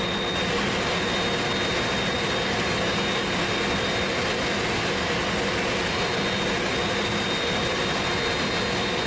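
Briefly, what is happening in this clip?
GE CF6 turbofan engine being started on an Airbus A300-600, heard from the cockpit.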